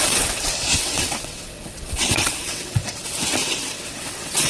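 Intermittent rustling swishes with a few sharp clicks and knocks, the loudest a single sharp knock a little over two seconds in.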